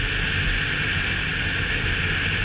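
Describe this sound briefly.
Steady wind rush and road noise on a helmet-mounted camera while riding a BMW R 1200 GS motorcycle, with the boxer-twin engine running low underneath. The engine pitch rises and falls slightly a couple of times.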